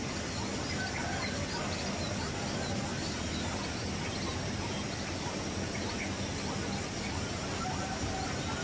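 Steady open-air background hiss with faint, scattered short bird chirps throughout.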